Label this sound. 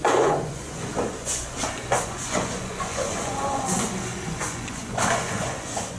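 handling noise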